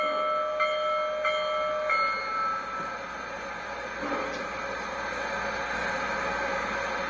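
Proto-Sound 3.0 sound system of an MTH One Gauge Union Pacific Big Boy model locomotive playing the locomotive bell, ringing about one and a half strokes a second, which stops about two seconds in. A steady steam hiss from the same sound system carries on after it.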